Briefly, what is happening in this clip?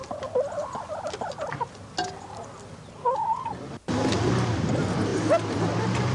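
Hens clucking in short scattered calls while pecking scraps at a feeding trough.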